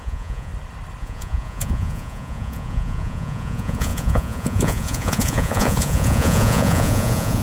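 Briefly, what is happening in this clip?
Toyota Land Cruiser Prado's engine running at low revs as the SUV crawls out of a washout under the snow.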